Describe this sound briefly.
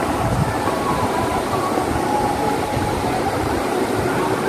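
Steady rushing noise of a waterfall, with faint distant voices of a crowd.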